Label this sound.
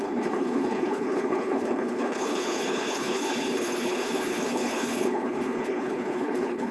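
bench grinder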